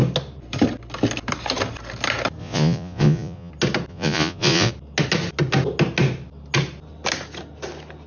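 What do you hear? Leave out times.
Glass jars, cans, vegetables and plastic containers being set down and slid into place on refrigerator shelves, door bins and the crisper drawer.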